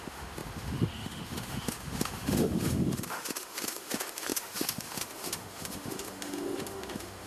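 A horse's hoofbeats on the sand arena footing as it passes close by, loudest about two and a half seconds in, then fading as it moves away.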